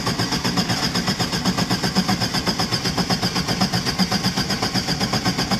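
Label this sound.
car starter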